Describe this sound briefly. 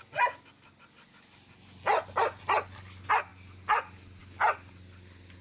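Several kennelled dogs barking in repeated bouts of quick barks.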